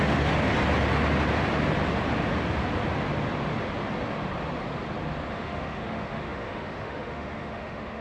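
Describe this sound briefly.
Network Rail Plasser & Theurer track machine passing at speed, its diesel engine and wheels on the rails rumbling.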